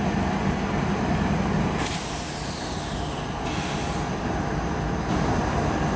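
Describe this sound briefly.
Diesel freight locomotives running low and steady while barely moving.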